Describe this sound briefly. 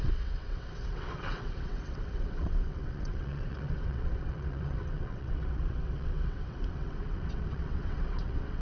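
A fishing boat's engine and net-hauling machinery run steadily while the seine net is hauled aboard, with sea wash and wind buffeting the microphone.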